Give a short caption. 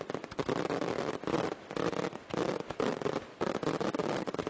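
Maltese daytime fireworks battery.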